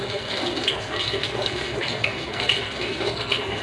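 Lumpia shanghai (Filipino spring rolls) frying in hot oil in a pan: a steady sizzle with small crackling pops.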